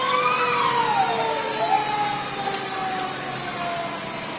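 Fire truck sirens heard from inside the cab: a wail sweeping up and down that stops about one and a half seconds in, while a second, steadier siren tone slowly falls in pitch as it winds down.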